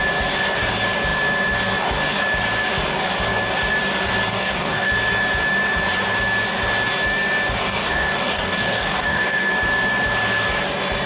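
Handheld electric blower running steadily, a constant high whine over rushing air, its nozzle played over the carved wood squirrel to clear off dust.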